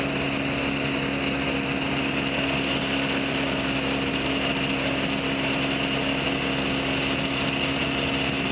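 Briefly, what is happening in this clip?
Engine of a microlight trike running at a steady speed, heard from on board as it taxis along the runway; the drone holds one pitch without revving up or down.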